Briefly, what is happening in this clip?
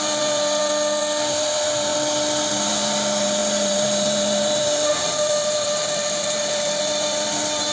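CNC router spindle running steadily with its bit cutting a relief pattern into a wooden panel: a drill-like whine over the noise of the cut, with fainter tones that come and go.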